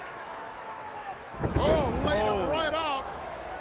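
A wrestler's body slamming down onto the canvas of a wrestling ring as a front suplex lands, about one and a half seconds in. Excited voices follow right after the impact.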